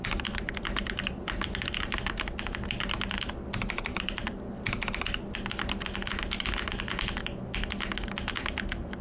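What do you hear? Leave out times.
Fast, continuous typing on a custom gasket-mounted E8.5 mechanical keyboard with lubed Op Black switches, a foamed polycarbonate plate, tape mod and GMK Ursa keycaps: a dense stream of keystroke clacks, broken by a few brief pauses.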